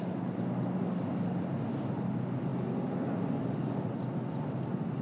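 Wind rumbling steadily on the microphone.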